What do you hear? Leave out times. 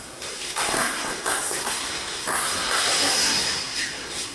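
Table tennis rally: the celluloid ball clicking sharply off paddles and the table in quick alternation, many hits in a row.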